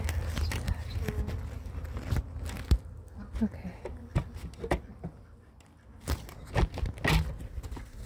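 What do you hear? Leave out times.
Handling noise: scattered clicks, knocks and rustles.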